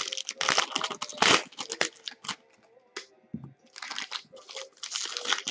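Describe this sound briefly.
Foil wrappers of Bowman baseball card jumbo packs crinkling and tearing as the packs are handled and ripped open, in uneven bursts of rustling.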